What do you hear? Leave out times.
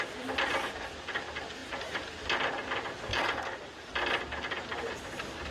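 Reichenbachfall-Bahn cable funicular car running along its rails.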